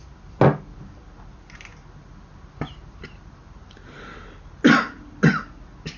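A man coughing while tasting a glass of barley tea mixed with milk: one sharp cough just under a second in, then two more in quick succession about five seconds in.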